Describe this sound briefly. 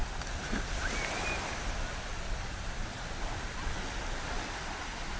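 Beach ambience: surf washing ashore and wind buffeting the microphone in a heavy, uneven rumble, with faint distant voices.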